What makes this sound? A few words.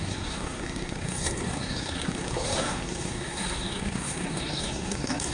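outdoor ambience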